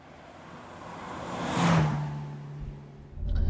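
Carver One three-wheeler driving past, its small kei-car engine and tyre noise swelling to a peak about one and a half seconds in and then fading away. Near the end a loud, low engine drone from inside the moving car's cabin takes over.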